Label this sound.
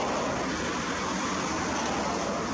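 traffic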